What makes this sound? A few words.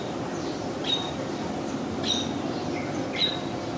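bird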